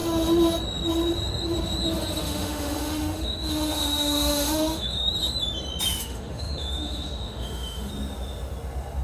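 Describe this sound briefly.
Amtrak Northeast Regional passenger coaches rolling past with their wheels squealing in wavering tones over a low rumble.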